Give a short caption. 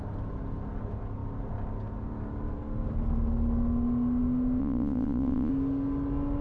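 Porsche Cayman 987's flat-six engine heard from inside the cabin on track, running at a steady pitch with road rumble underneath.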